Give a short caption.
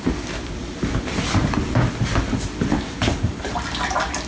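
Kitchen handling clatter as a stainless kettle and a glass measuring cup of warm water are set down and moved.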